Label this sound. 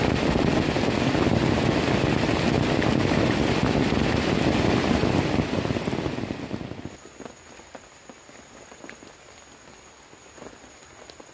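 rain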